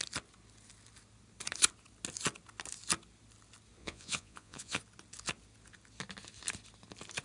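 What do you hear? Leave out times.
Close handling of small plastic clay containers and a plastic mould tray: scattered sharp clicks and crackles.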